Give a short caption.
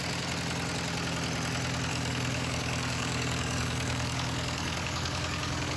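1951 Ford 8N tractor's four-cylinder flathead engine idling steadily.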